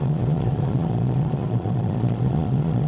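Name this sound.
electric train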